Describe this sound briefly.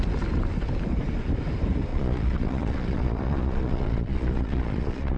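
Wind rushing over a GoPro microphone as a mountain bike rides fast on a loose, dry dirt trail, with the noise of the ride underneath. It stays loud and steady.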